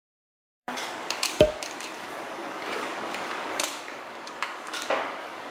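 About a second of dead silence, then the clatter of a small shop kitchen: ceramic bowls knocking and clinking as they are handled at a bamboo steamer, with one louder knock about one and a half seconds in, over steady room noise.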